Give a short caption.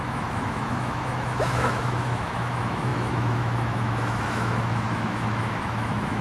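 Outdoor background noise.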